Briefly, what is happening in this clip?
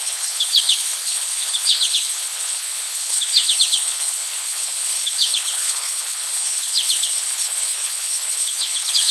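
Outdoor nature ambience.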